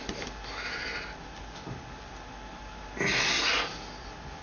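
A person's breath and mouth noises, faint and scattered, with one short hissing puff of air a little after three seconds in.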